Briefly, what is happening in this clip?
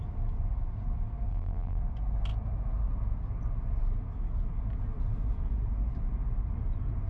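Steady low rumble of a Chinese high-speed train running at speed, heard inside the passenger cabin.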